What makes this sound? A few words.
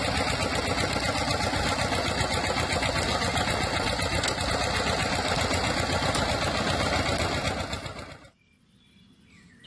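toy motor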